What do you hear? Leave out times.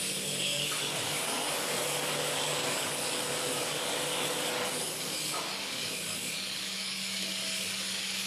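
Angle grinder grinding on a steel square tube.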